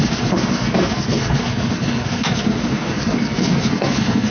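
A tissue rubbed back and forth over a knife handle, polishing the sanded surface to a shine: a string of short rubbing strokes, the strongest at the very start and about a second in.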